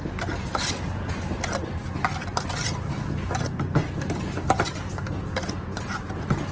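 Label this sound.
spoon and pot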